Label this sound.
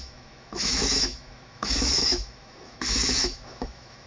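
card scraper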